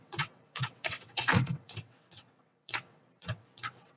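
Typing on a computer keyboard: about ten irregularly spaced key clicks, one louder stroke about one and a half seconds in.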